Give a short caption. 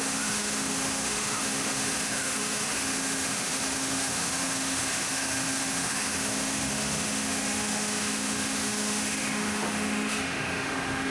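Mori Seiki ZT-1000Y CNC turning center running through its cycle, its turrets moving between stills: a steady machine hum over an even hiss.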